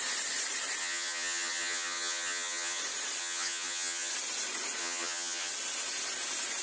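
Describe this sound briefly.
24 hp diesel engine running steadily under load, belt-driving a circular saw blade that rips lengthwise through a log, with the spray of sawdust off the blade.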